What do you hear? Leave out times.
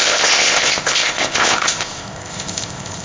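Plastic packet of flaked almonds crinkling as it is handled.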